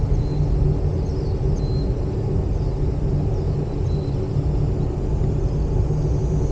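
Steady low rumble of a ropeway gondola cabin travelling along its cable, with a few faint high chirps over it.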